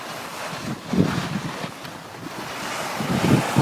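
Skis hissing and scraping over snow during a downhill run, with wind buffeting the microphone; the rush swells about a second in and again near the end.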